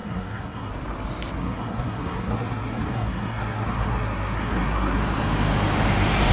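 Outdoor traffic noise: a passing vehicle's rumble swelling to a peak about five and a half seconds in, then easing slightly.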